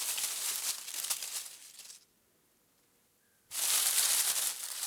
Movement of dry leaves bush
bush, foliage, leaf, leaves, rustle, rustling, texture, tree